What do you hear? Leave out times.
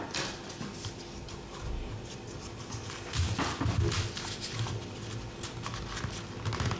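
Folded paper triangles of a 3D origami model rustling, crinkling and scratching as hands press and work them into place.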